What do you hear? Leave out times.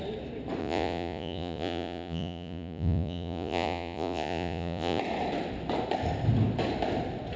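Squash ball being struck by rackets and hitting the court walls: repeated sharp hits and thuds, with indistinct voices in the background.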